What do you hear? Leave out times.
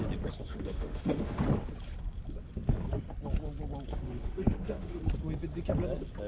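Wind buffeting the microphone and small waves slapping against the hull of an inflatable boat adrift at sea, with a low rumble throughout; low voices are heard now and then.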